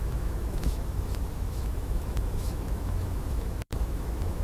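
Steady low rumble with no speech, briefly cutting out near the end.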